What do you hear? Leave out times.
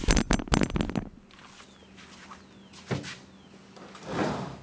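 Irregular thumps, knocks and scrapes of materials being handled and unloaded from a pickup truck bed, among them a large coil of poly pipe being pulled off the tailgate.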